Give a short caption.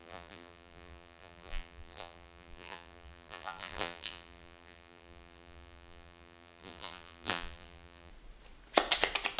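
Hands shuffling a deck of tarot cards.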